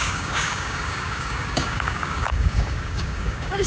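Wind rumbling on the microphone, with three short sharp knocks in the middle.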